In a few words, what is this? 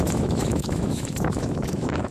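footsteps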